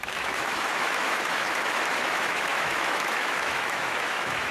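Applause from many people clapping, starting abruptly and holding steady.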